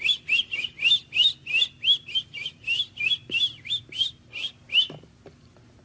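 Muscovy duckling peeping: a run of about seventeen short, rising peeps at an even pace of about three a second, stopping abruptly about five seconds in.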